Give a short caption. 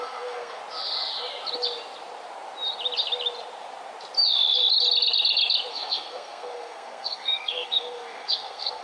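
Sulphur-crested cockatoos calling.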